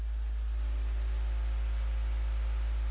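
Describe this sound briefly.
Car audio subwoofers in a truck playing one long, very loud low bass tone at about 4,200 watts, measuring about 157.5 dB on the SPL meter.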